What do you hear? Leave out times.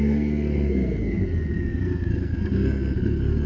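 Mitsubishi Eclipse four-cylinder engine idling.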